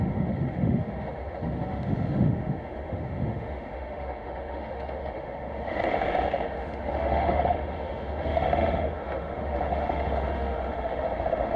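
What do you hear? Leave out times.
A pair of Class 37 diesel-electric locomotives, English Electric 12CSVT V12 engines, idling steadily while standing.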